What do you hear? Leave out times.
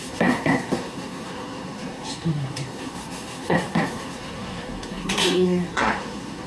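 Kitchen knife cutting through a baked poppy seed strudel on a ceramic plate.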